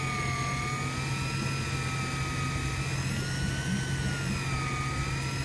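Electric fishing reel motor whining steadily as it winds line in from a deep drop, its pitch slowly wavering up and down with the load, over a steady low hum.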